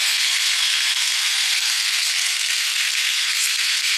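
Studio audience applauding steadily for a correct answer.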